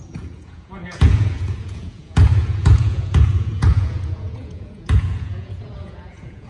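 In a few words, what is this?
basketball game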